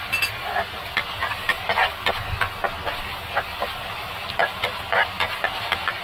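Metal spatula scraping and knocking against a non-stick frying pan while stirring and turning food, in quick irregular strokes that grow louder near the end. A faint steady sizzle of frying sits underneath.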